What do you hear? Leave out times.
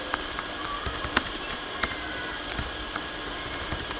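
Typing on a computer keyboard.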